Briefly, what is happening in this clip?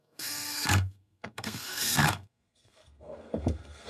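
A cordless drill drives screws in a series of short bursts.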